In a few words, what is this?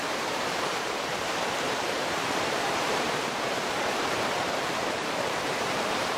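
rain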